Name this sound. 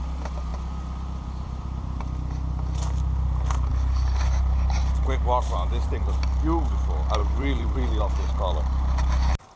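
car engine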